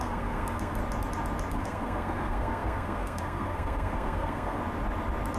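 Light clicking from operating a computer: a quick run of small ticks about half a second in, then a few scattered clicks, over a steady low hum.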